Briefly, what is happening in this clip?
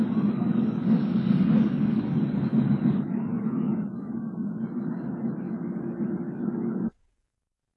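City traffic ambience.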